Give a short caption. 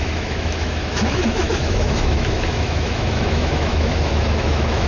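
Scania R450's 13-litre straight-six diesel idling steadily, heard from inside the cab.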